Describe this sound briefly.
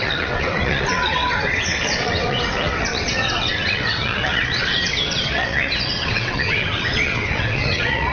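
Several caged white-rumped shamas singing at once in a dense, overlapping chorus of rapid whistles, chirps and trills, with no pause, over steady low background noise.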